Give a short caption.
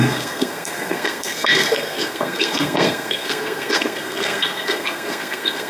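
A fork clicking and scraping against a glass bowl of chopped salad, with soft chewing between the clicks.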